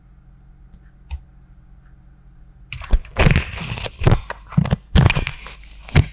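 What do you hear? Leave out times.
A faint steady hum.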